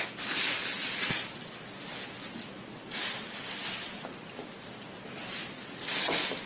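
Thin plastic carrier bag crinkling in a few short bursts as a cat paws and tugs at it, with some soft knocks.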